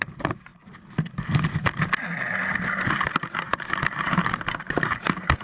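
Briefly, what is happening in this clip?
Rattling knocks and rubbing on a GoPro camera housing mounted on a crashed RC plane as the plane shifts among tree branches.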